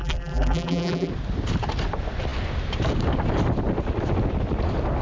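Strong wind buffeting the microphone, with irregular clicks and clatters of beach pebbles and driftwood being moved.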